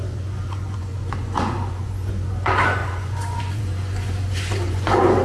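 Light handling noise: a sharp click about a second in, then brief rustles and knocks, over a steady low hum.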